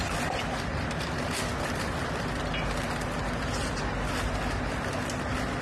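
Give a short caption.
A steady low machine hum.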